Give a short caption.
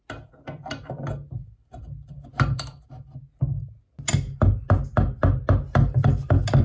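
Metal parts of a cut-away lawnmower engine being handled and fitted together by hand as the connecting rod goes in and its cap nuts are threaded on: scattered clicks and scrapes.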